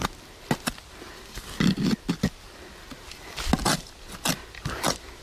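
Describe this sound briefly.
Short-handled digging shovel chopping and scraping into soil at the bottom of a hole.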